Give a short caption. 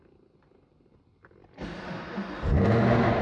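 A 2019 Chevrolet Camaro ZL1's supercharged 6.2-litre V8 starting, heard inside the cabin: after a few faint clicks.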